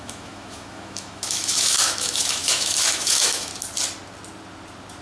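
A stack of baseball trading cards being handled and shuffled by hand: about two and a half seconds of papery rustling and clicks.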